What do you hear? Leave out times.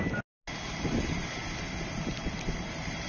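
An engine running steadily at idle over constant outdoor noise.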